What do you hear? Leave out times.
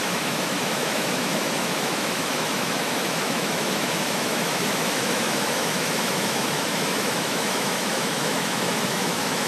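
Snowmelt-swollen river rapids: whitewater rushing steadily over boulders and rock slabs.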